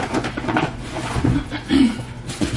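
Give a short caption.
Plastic grocery bags rustling and crinkling as they are handled and folded, in a dense, irregular crackle.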